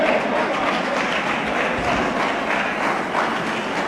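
Congregation applauding: an even, steady patter of many hands clapping.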